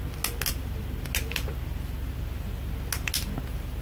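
Parker Jotter ballpoint's push-button clicking: three quick double clicks, each pair about a fifth of a second apart, with a second or two between pairs.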